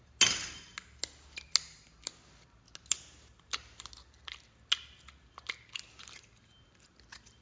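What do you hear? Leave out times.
Pink glitter slime being pulled from a bear-shaped container and pressed into a tray, giving a run of sharp wet clicks and pops.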